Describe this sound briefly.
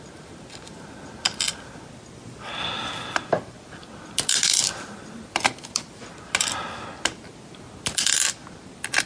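Small lock pins and springs clicking as they are picked out of an Abus oval padlock with metal tweezers and set down in a plastic pin tray.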